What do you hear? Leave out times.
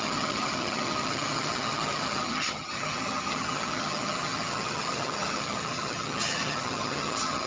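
JCB backhoe loader's diesel engine running steadily at close range, with a steady whine over the engine hum.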